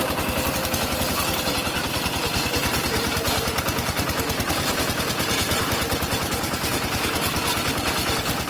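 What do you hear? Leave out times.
Single-cylinder diesel engine of a two-wheel hand tractor running steadily under way, a rapid even chugging of exhaust beats with clatter over a bumpy dirt road.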